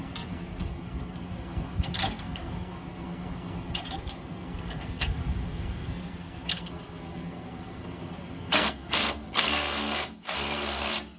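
Power tool spinning the threaded screws of coil-spring compressors to let the clamps off a newly fitted Jeep front coil spring, in four loud bursts near the end, the last two longer. Before that, a few light metallic clicks and knocks of tools on the clamps.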